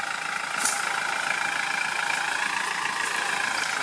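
Off-road 4x4's engine running steadily while the truck sits dug in, nose-down in a mud hole.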